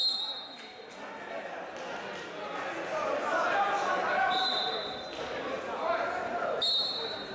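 Referee's whistle, three blasts of about a second each, over shouting and talking voices in a large hall, with a few thumps.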